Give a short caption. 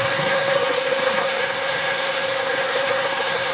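Boxford Duet CNC lathe running as it turns a workpiece: the spindle and drive give a steady machine whine with a strong single pitch over a hiss of noise, while the tool cuts. A lower hum swells and fades a few times.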